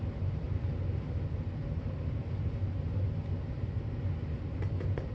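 Steady low rumble of room background noise, with a quick run of about seven scratchy ticks near the end as sand is worked into the carpet pile by hand.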